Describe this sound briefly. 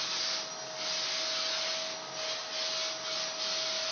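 Vacuum cleaner running steadily, its motor tone constant while the hiss of air through the hose repeatedly drops and returns.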